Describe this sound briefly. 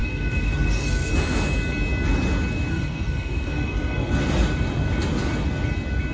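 Union Pacific mixed freight train's cars rolling steadily past at a grade crossing: a continuous loud rumble of wheels on rail.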